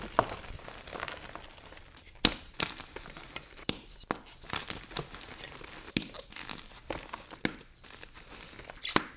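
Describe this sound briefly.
Soft blocks of plain gym chalk (magnesium carbonate) crushed and crumbled in bare hands: a continuous dry, powdery crunching with frequent sharp cracks at irregular moments as pieces snap off.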